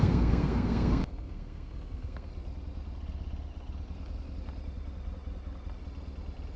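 Motorcycle on the move: wind rush and engine noise, cutting off suddenly about a second in to a quieter, steady low engine rumble as the bike rolls slowly through traffic.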